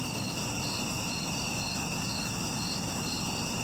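Night insects, crickets, calling in a steady chorus: a continuous high trill with a higher chirp pulsing evenly about two to three times a second.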